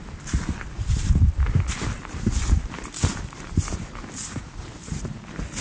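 Footsteps in snow, a regular walking pace of roughly one step every two-thirds of a second.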